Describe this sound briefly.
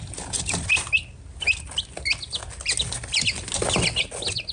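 Baby silkie chicks peeping.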